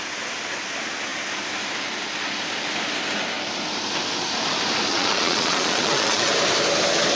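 Threshing machine running steadily as it threshes crop fed into it, with grain pouring from its outlet chute. Its noise gets louder about halfway through.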